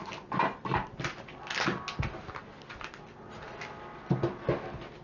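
Ribbon spools and lace trim being set down and handled on a wooden tabletop: a series of light knocks and rustles in the first two seconds, then two more knocks a little past four seconds.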